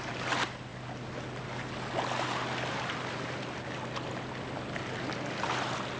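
Steady rushing of the Rhine Falls and the fast river water, with a constant low hum underneath.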